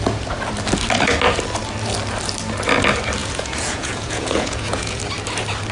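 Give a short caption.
Packaging crinkling and rustling as it is handled, in a few short irregular bursts.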